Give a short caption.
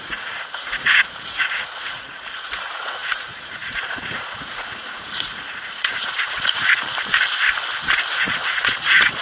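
Footsteps swishing and crunching through tall dry grass, the stalks brushing against the walker's legs.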